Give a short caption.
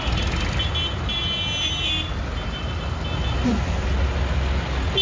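Diesel engines of a line of farm tractors running as they drive slowly past, a steady deep rumble.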